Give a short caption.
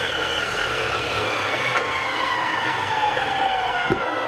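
Bench table saw with a 100-tooth Saxon blade cutting a 6 mm aluminium plate. First the plate is slid along the metal table with a few knocks.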